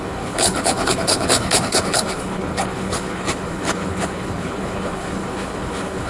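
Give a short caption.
Felting needle stabbing through loose wool into a foam felting pad, each jab a short scratchy crunch: two jabs.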